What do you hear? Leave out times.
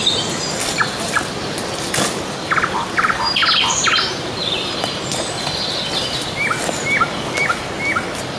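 Several forest songbirds singing, with quick chirps and fast trills overlapping.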